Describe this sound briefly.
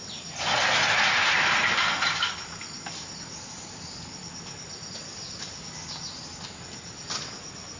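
Steady high-pitched insect chorus of crickets.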